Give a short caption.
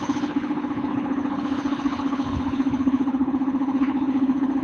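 An engine idling with a steady drone.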